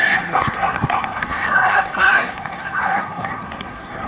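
Shouted calls from rugby players and sideline spectators, several short voices overlapping, with a couple of dull thumps about a second in.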